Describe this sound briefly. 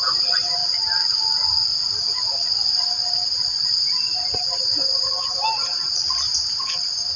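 Steady, high-pitched drone of an insect chorus.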